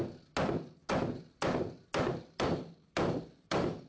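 Hammer blows on the metal rivets and plates of Flexco BR solid-plate conveyor-belt fasteners, eight strikes at about two a second, each with a short metallic ring. This is the final set, seating the rivets fully against the fastener plates.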